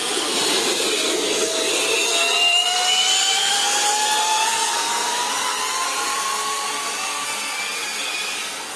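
Cordless drill motor driving a homemade electric skateboard, whining and climbing slowly in pitch as the board speeds up, over a rush of wheel and wind noise. The whine fades a little near the end.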